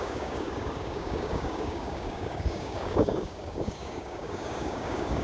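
Wind buffeting the phone's microphone as a steady low rumble, over the wash of small waves breaking at the water's edge.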